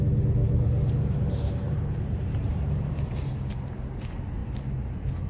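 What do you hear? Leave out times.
A motor vehicle's engine running close by.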